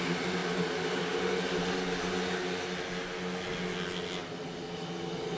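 A steady engine drone whose pitch holds even, with no revving up or down, cut off for an instant just after the start.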